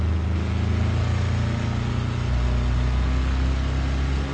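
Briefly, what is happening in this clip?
1958 Johnson 18 hp FD-12 two-stroke twin outboard running in gear at full throttle, cold after a fresh carburetor rebuild, while the high-speed needle is leaned out. The revs climb and hold, dip briefly.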